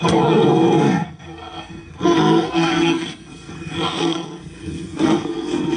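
Tigers fighting: a run of harsh roars and snarls in repeated bursts, the longest lasting over a second right at the start and another loud one about two seconds in, with shorter snarls after.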